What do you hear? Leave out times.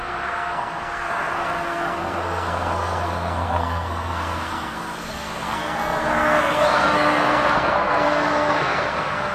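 Electric RC model airplane's motor and propeller running in flight.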